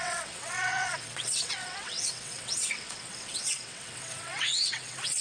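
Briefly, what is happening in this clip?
Baby long-tailed macaque giving short cries that bend up and down, often two or three close together, typical of an infant begging to nurse. Sharp high chirps come between the cries.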